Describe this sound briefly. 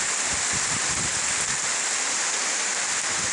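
Heavy monsoon rain pouring onto trees, leaves and ground.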